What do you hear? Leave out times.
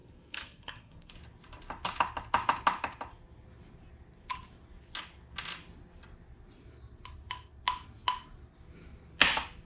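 Small metal hardware, blind hole spotters, being handled and set down on a plywood workbench.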